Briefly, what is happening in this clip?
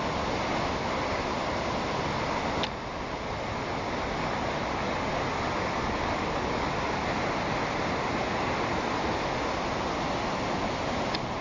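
Steady rush of a waterfall and creek.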